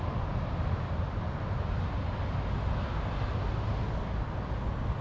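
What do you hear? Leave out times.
Wind buffeting the microphone in a steady, gusty low rumble.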